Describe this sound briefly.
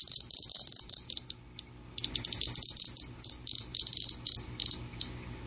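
Male cicada held in the hand giving its distress call: a high, rasping buzz that comes in stuttering pulses and short bursts.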